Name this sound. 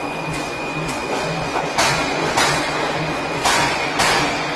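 power hammer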